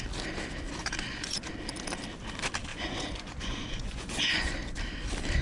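Irregular metallic clinks and knocks of ice-climbing gear, with one louder sharp knock about four seconds in.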